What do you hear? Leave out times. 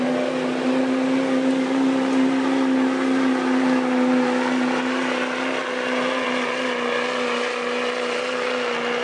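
Diesel pickup truck engine at full throttle under heavy load, dragging a weight-transfer pulling sled, with a steady high drone that barely changes pitch.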